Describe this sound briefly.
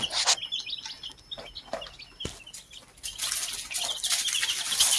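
Baby chicks peeping in a brooder: a constant flurry of short, high cheeps, with bursts of rustling and a couple of sharp clicks.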